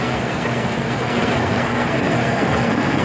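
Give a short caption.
Toyota LN106 Hilux pickup's diesel engine running steadily as the truck drives along, a low drone under road and tyre noise.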